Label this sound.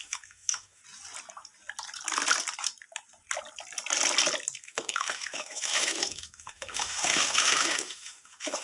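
wet paste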